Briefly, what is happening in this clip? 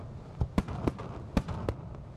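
Aerial fireworks display in a dense barrage.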